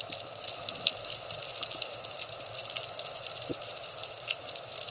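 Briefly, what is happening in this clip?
Underwater ambience picked up by a camera in its housing: a steady high whine over a hiss.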